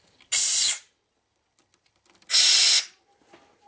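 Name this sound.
air blow gun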